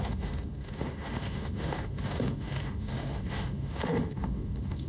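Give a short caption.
Serrated bread knife sawing through a loaf of almond-flour bread on a cutting board, a soft rasping crackle of the crust and crumb, broken by three sharper knocks.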